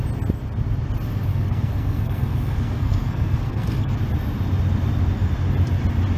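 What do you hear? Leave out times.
Diesel freight locomotives running with a steady low engine rumble.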